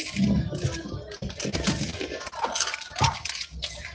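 Crunchy corn snack chips (Takis and Hot Cheetos) being chewed and handled, an irregular run of crunching and crackling.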